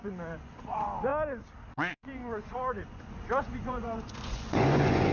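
People's voices talking in the audio of a motorcycle crash video, quieter than the foreground. Near the end comes about a second of loud, rushing noise that cuts off suddenly.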